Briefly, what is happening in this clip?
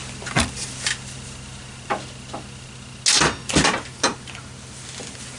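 Scattered light clicks and taps of small parts and tools being handled and set down on a workbench.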